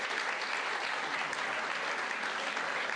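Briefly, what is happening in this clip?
Crowd applauding, a dense, steady clapping.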